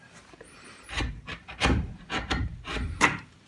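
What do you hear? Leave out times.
Hand-pushed wood carving chisel cutting and scraping a carved wooden relief panel: short, irregular paring strokes, often several in quick succession with brief pauses between them.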